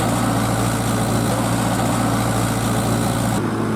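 Tractor diesel engine running steadily at low revs. Its deepest part drops away suddenly near the end.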